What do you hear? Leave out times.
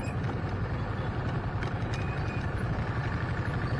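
Steady low rumble of wind buffeting an action camera's built-in microphone on a moving two-wheeler, mixed with road and traffic noise.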